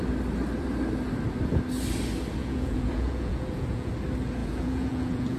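PCC streetcar rolling away along a city street over a steady traffic rumble, with a low steady hum and a brief hiss of air about one and a half seconds in.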